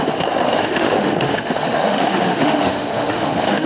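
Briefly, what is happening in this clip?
Battery-powered Plarail toy train running along plastic track.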